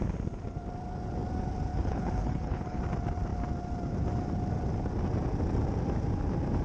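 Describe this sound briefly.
Go-kart engine heard from the driver's seat at racing speed, its pitch rising as it accelerates and falling away each time the kart slows for a corner, several times over, over a heavy low rumble.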